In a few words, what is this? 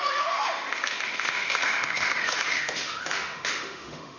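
audience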